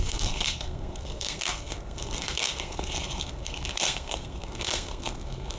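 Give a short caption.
Clear plastic bag crinkling and crackling as it is handled and peeled off a Behringer UMC202HD USB audio interface, with the cardboard box and insert rustling.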